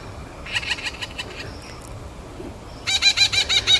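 Red-breasted parakeet nestlings calling from inside their tree-hole nest. There is a brief, faint run of rapid high notes about a second in, then a louder run of about ten fast, high, repeated notes from about three seconds in.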